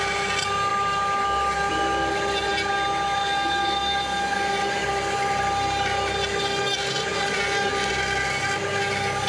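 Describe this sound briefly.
A 6090 CNC router's spindle, at 24,000 RPM, runs with a steady high-pitched whine while a 3 mm ball-nose cutter mills a 3D relief into a wooden panel, with a continuous chip-cutting rasp underneath.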